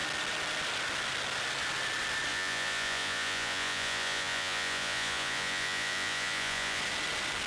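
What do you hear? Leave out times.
Formula 2000 race car's engine running hard at speed, heard through heavy wind rush on the onboard camera microphone. The engine note climbs slowly as the car accelerates, holds.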